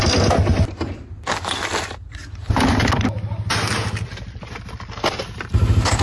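Quad bike engine running with a fast, even pulse, cut off abruptly after about a second. Then a few short, separate bursts of handling noise, with a similar engine pulse back briefly near the end.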